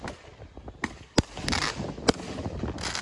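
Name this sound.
fireworks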